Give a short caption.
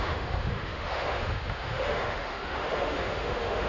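Rushing water and the rider sliding down a fibreglass water slide.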